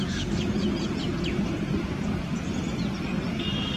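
Several birds chirping in quick short calls over a steady low outdoor rumble, with a thin high held note near the end.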